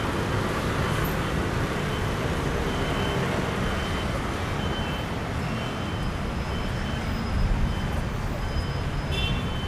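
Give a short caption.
Steady city road traffic: cars and buses going by on a multi-lane road, a continuous low rumble. Through it runs a faint high beep, repeated evenly for most of the time.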